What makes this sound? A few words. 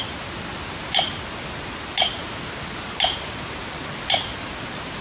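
sheet counter kicker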